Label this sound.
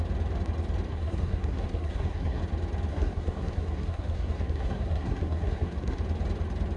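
backhoe loader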